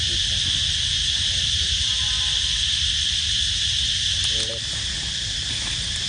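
Insect chorus in forest, a continuous high-pitched buzz that dips slightly in level about two-thirds of the way through.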